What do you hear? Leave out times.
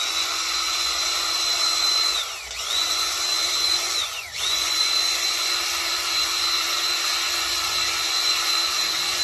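Small power drill running, its bit cutting a groove into the plastic base of a die-cast toy car.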